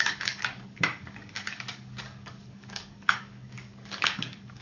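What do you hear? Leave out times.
Irregular light clicks and scrapes of spoons against glass bowls as a salep-and-water slime mix is stirred, with the rustle of a salep packet being torn open.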